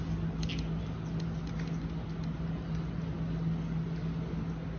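Pets eating from plates, making faint scattered clicks and crunches, over a steady low hum.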